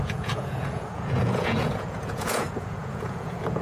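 A few light clicks and knocks, with a brief rustle, from a jar and utensils being handled on a table; the loudest is one sharp click about two and a half seconds in. A steady low rumble runs underneath.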